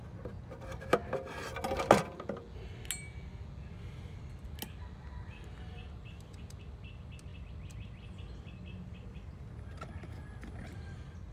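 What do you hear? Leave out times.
Scattered small metallic clicks, taps and knocks of hand work inside an air-conditioner condenser's sheet-metal control compartment: a capacitor and its mounting screw being fitted back in place among the wiring.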